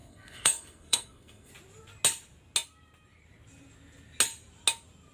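Hammer striking a steel drift to drive a king pin into a truck's steering knuckle: sharp, ringing metal-on-metal blows, mostly in pairs about half a second apart.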